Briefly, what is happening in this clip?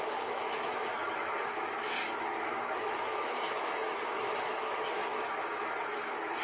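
Ridgid K-60 sectional sewer machine running steadily, its motor spinning 7/8-inch cable into a drain line, with irregular sharp clicks and clanks from the turning cable. The cable is working on a branch line suspected to be clogged with grease.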